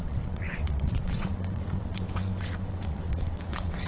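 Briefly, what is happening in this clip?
European starlings feeding at close range. There are many sharp pecking clicks and a few short, harsh calls.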